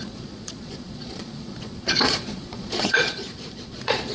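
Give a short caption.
Metal parts of a centrifugal pump and its mechanical seal gland plate clinking and knocking as they are fitted together by hand: about nine separate sharp clinks.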